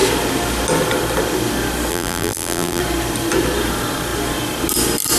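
Outside micrometer being closed on a crankshaft main bearing journal: a few light metallic clicks and taps as it is set on the journal, then a quick run of sharper clicks near the end as the thimble is turned down to take the reading.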